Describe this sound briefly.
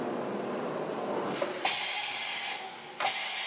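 Deckel Maho DMC 60 U CNC machining centre moving under power.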